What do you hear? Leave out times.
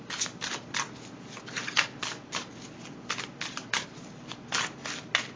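A deck of tarot cards being shuffled by hand.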